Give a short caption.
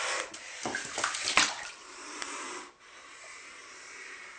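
Juvenile alligator hissing defensively, three long breathy hisses.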